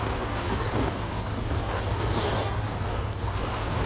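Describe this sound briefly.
Sea water washing and splashing, swelling up a couple of times, over a steady low hum.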